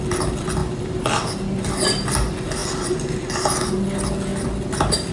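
A metal fork stirring dry flour and oat mix in a mixing bowl, with irregular scrapes and clinks of the fork against the bowl. A faint steady hum runs underneath.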